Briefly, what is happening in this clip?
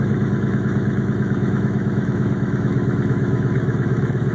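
2015 Chevy Silverado's 5.3L EcoTec3 V8 idling steadily through Kooks long-tube headers and a Magnaflow 14419 muffler, heard right at the 4-inch exhaust tip.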